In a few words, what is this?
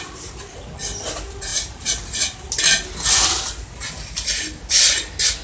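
trowel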